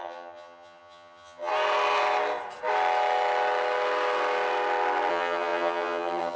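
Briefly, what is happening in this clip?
CSX freight locomotive's air horn.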